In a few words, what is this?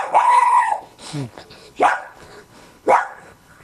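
dog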